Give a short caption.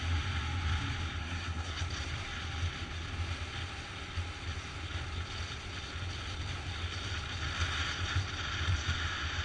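Motorbike on the move.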